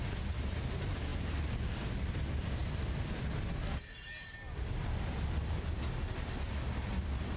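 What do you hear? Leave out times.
Hopper cars of a CSX Herzog rock train rolling past at a steady pace: a continuous low rumble of steel wheels on rail.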